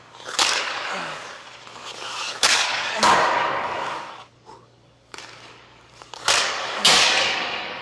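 Bauer Nexus League hockey stick firing one-timer shots on pucks: about five sharp cracks, some in pairs about half a second apart, each ringing out in the echo of the ice rink.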